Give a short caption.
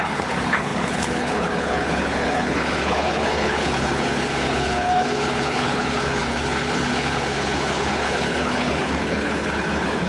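Hitachi EX120 excavator's diesel engine running steadily under load with a steady whine as it swings and digs in mud.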